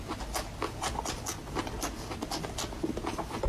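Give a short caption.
Close-miked crunching and chewing of raw red chilli peppers.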